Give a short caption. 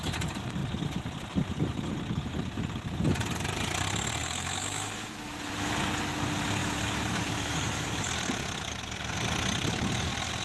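Diesel tractor engines running hard under load.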